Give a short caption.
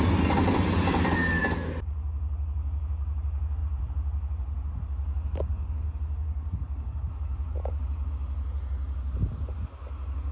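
A CrossCountry Voyager diesel train passes loudly.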